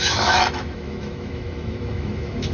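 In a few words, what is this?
fork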